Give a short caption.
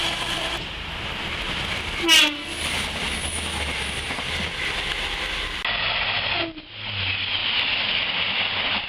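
Horns of British passenger trains sounded in about six separate short blasts, several of them two notes one after the other. Between the blasts is the steady rumble of trains running through the stations.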